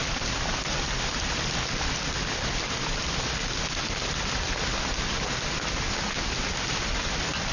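Steady rain, with many separate drop hits sounding over the even hiss of the downpour.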